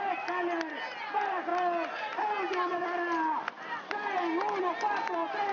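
Excited race commentator's voice calling a harness-race finish, pitched high and shouting in long drawn-out syllables.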